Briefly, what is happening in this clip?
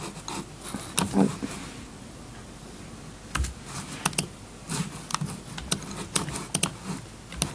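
Scattered light clicks and taps from a computer's mouse and keyboard, irregularly spaced.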